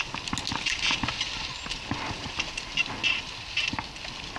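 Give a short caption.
A horse's hooves clip-clopping unevenly, with sharp knocks and short high squeaks in between.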